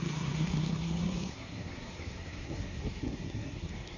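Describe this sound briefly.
Street traffic.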